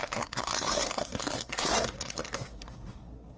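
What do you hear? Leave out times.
Foil wrapper of a trading card pack crinkling as it is torn open by hand.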